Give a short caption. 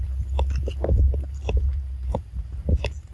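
Outdoor ambience.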